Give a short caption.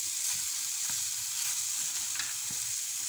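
Thick red-bean mixture sizzling in an aluminium pan on a gas burner, a steady hiss, while a wooden spatula mashes and stirs it with scattered soft scrapes and knocks against the pan.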